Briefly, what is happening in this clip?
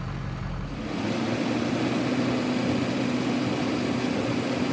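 Chevy Silverado's Duramax diesel engine running steadily.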